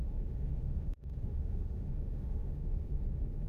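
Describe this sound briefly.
Haval Jolion driving, heard from inside the cabin: a steady low rumble of engine and road noise.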